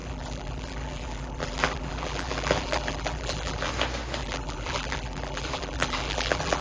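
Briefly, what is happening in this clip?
Hands opening a cardboard box and handling the plastic-wrapped items inside: an irregular string of light taps, scrapes and crinkles of cardboard and plastic packaging.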